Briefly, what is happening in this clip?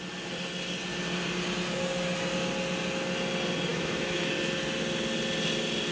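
iRobot Roomba i3+ robot vacuum cleaning a hardwood floor.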